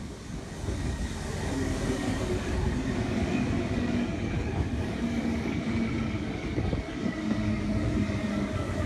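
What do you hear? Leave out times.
Eight-car V-set double-deck electric intercity train running into the platform and slowing to a stop, wheels rumbling on the rails under a whine that falls in pitch as it brakes.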